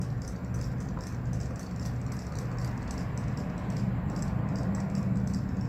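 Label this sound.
toy motor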